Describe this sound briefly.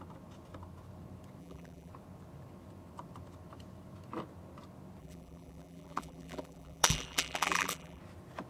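Plastic wheel opening molding on a 2018 Ford Explorer being worked off the body: scattered light clicks and taps.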